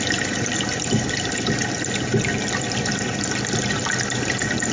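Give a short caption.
Aquarium water bubbling and trickling steadily from the aeration stream, with many small pops of bubbles breaking at the surface.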